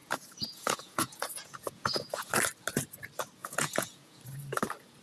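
Small plastic cases of rotary-tool cutting discs and mandrels clicking and knocking against each other as they are handled, a dozen or so irregular sharp clicks.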